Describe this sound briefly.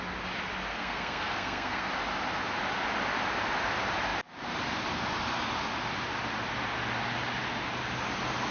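Jet airliner on approach.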